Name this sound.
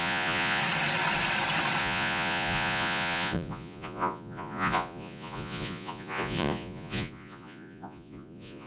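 water tap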